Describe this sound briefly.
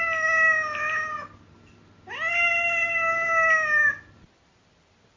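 Domestic cat meowing.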